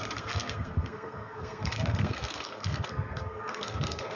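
Clear plastic packets of dried vadam crinkling and rustling in the hands, in irregular short crackles with a few soft low knocks as they are picked up and moved about.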